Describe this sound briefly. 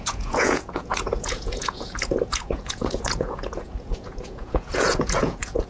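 Close-miked biting and chewing of a pan-fried purple rice bun, its crisp crust crunching as many sharp crackles.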